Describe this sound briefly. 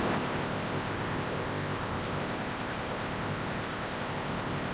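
Steady, even hiss of room and recording noise, with no voice.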